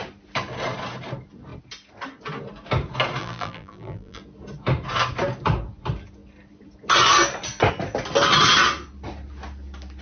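A thin sheet-metal strip being worked in a bench vise: a string of separate scraping, rattling metal sounds, each about half a second to a second long, the loudest two near the end.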